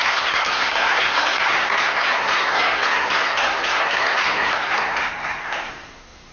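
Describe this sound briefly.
Audience applauding, many hands clapping at once.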